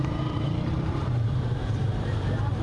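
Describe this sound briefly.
A loud, steady low motor drone with a few faint clicks.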